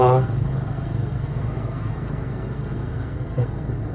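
Steady low hum inside the cabin of a stationary Mahindra XUV500: its 2.2-litre engine idling.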